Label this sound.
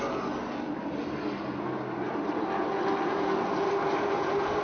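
race car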